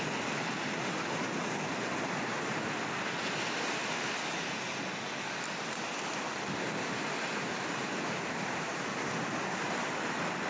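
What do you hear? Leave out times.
Ocean surf breaking on a sand beach: a continuous wash of noise that swells and eases as successive waves come in and break.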